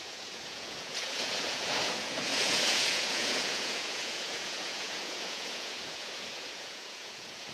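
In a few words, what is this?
sea waves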